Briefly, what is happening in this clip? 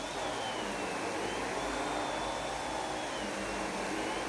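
Cirrus canister vacuum cleaner running with its motorized power head on carpet, a steady rushing whine whose pitch rises and falls again and again as the head is pushed back and forth.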